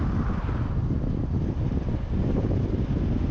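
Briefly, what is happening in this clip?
Wind buffeting the microphone of a car-mounted GoPro action camera while driving, a steady low rumble.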